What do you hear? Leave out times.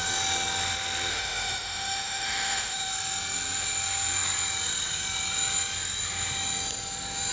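Blade CP Pro 2 electric collective-pitch RC helicopter whining steadily from its motor and rotor.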